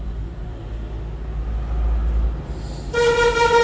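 A low steady rumble, then about three seconds in a horn sounds one loud, steady honk of nearly a second, like a vehicle horn.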